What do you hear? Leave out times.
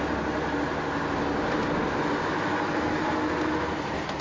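Mercedes Actros truck heard from inside its cab while driving: a steady diesel engine drone mixed with road and cab rumble.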